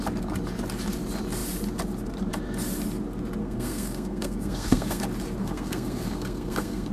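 Pages of a handmade journal being turned and handled by hand: soft paper rustles and light taps, with one slightly louder tap about five seconds in, over a faint steady hum.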